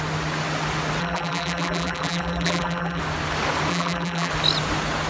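Small surf washing on the beach as a steady hiss, with a faint low hum underneath and a few short high calls from royal terns. Wind buffets the microphone briefly near the end.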